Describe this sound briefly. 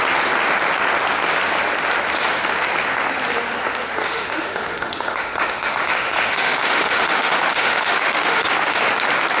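Audience applauding.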